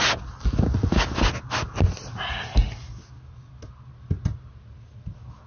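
Handling noise: a run of clicks and knocks with a brief rustle, the sharpest click about one and a half seconds in, then a few soft ticks.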